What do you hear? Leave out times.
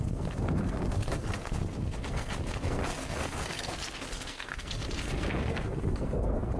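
Bike ridden fast down a rocky trail: wind buffeting the microphone, with tyres crunching over loose stones and the bike rattling on the bumps.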